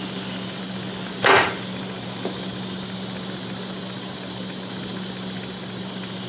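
A single sharp knock a little under one and a half seconds in: a plastic glue bottle set down on the metal table saw top. After it there is a faint click, over a steady low hiss and hum.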